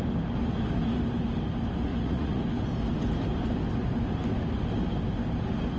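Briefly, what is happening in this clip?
Running noise of an E5 series Shinkansen heard inside the passenger car: a steady, loud rumble of wheels, track and rushing air.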